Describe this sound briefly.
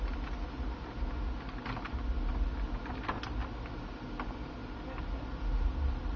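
Desktop PC running as it restarts into the BIOS, its cooling fans giving a steady low hum. A few sharp clicks.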